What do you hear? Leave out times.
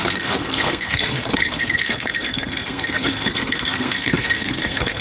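Mountain bike clattering down a rock garden: a steady rattle of dense knocks and clicks as the tyres, chain and frame bang over the rocks.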